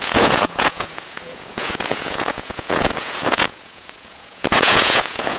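Wooden spoon stirring and scraping thick strawberry-cherry jam in a cast iron pot, in several short noisy strokes with pauses between; the loudest stroke comes about four and a half seconds in.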